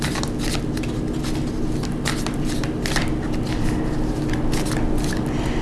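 A tarot deck being shuffled by hand: a run of quick, irregular soft card clicks and snaps, over a faint steady hum.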